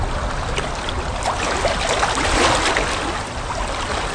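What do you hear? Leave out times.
Aquarium aeration bubbling: air from sponge filters and an air line gurgling and breaking at the water surface in uneven swells, with a couple of sharper pops. A faint steady hum runs underneath.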